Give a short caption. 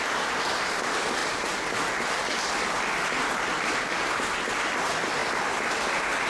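Concert audience applauding.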